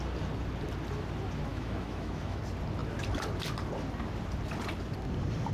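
Water sloshing and trickling around a boat, with a few sharp knocks, two of them close together about three seconds in.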